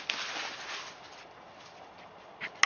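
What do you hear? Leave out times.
Footsteps crunching over a debris-strewn floor, uneven steps.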